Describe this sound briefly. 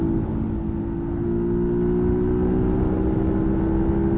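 Brixton Rayburn motorcycle engine heard from on board while riding.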